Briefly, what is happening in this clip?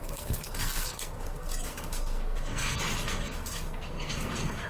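Foil trading-card pack wrappers being torn open and crinkled.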